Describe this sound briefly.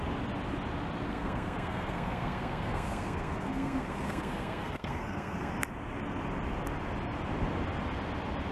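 Larue Beluga loader-mounted snowblower running steadily on a CAT 980K wheel loader, with the hard rush of its engine and blower casting snow.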